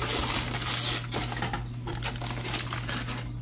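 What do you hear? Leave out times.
Aluminium foil crinkling and rustling as it is folded around a rack of ribs, in several bursts with short pauses between them.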